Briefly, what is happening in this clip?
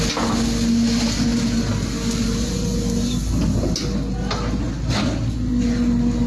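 An engine running with a steady hum, and a few sharp knocks over it.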